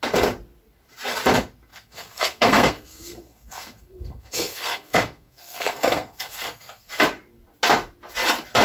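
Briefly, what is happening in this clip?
Hardtack biscuits, baked hard for half an hour, being flipped over one by one by hand, each knocking down onto the baking sheet.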